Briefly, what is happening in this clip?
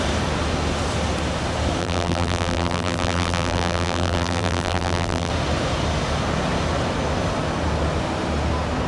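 Coco Yachts Coastal Cruiser 300 fast ferry catamaran manoeuvring on its MJP waterjets. The churned wash makes a steady rush of water over a constant low drone.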